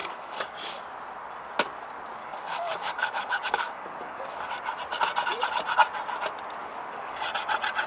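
Dishes being scrubbed by hand in a wash basin: runs of quick back-and-forth rubbing strokes starting about two and a half seconds in, with a few sharp clinks of utensils before them.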